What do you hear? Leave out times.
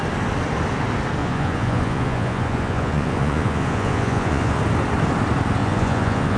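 Steady city street traffic noise.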